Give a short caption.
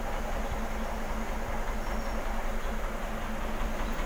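Aquarium pump running: a steady low hum under an even rushing noise.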